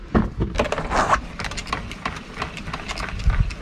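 Irregular light clicks and knocks from a motorhome's roof skylight, its latch and crank handle being worked.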